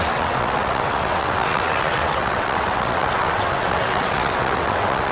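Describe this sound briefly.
Steady outdoor background noise: a low, even hiss with no distinct events, and a few faint, brief high chirps.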